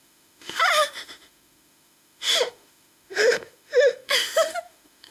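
Girls laughing: a loud, gasping burst of breath about half a second in, then short breathy giggles in quick bursts through the second half.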